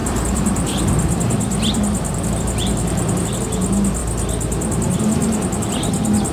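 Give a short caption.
Honeybees humming around an opened hive: a low, wavering buzz. Over it runs a steady high-pitched insect trill, with a few faint clicks.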